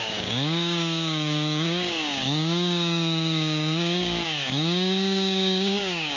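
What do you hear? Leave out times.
Stihl MS 362 two-stroke chainsaw with a 45 cm bar, revved in repeated bursts with the engine note dipping and rising between them while cutting spruce branches and a trunk.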